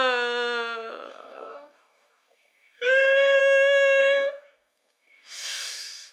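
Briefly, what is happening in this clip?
A woman mock-crying without words: a whimper that sags in pitch and trails off into breath.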